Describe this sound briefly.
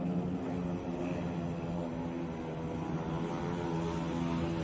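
Speedway motorcycle's single-cylinder methanol engine running hard as the bike laps the shale track.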